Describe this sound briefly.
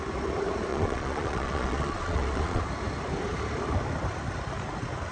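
Motor scooter running while being ridden slowly.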